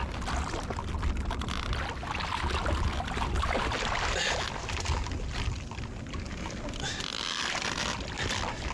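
Wind rumbling on the microphone over water sloshing against a stand-up paddleboard, then a hooked yellowtail (buri) thrashing and splashing at the surface as it is brought into a landing net, loudest near the end.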